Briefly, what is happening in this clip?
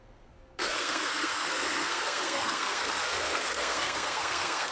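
Fast-flowing floodwater from an overflowing river, rushing loudly and steadily over a path.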